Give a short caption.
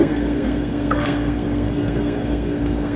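Hands squishing and kneading raw chicken pieces in a stainless steel bowl, working in salt and pepper, with a few light clicks against the bowl. A steady low hum runs underneath.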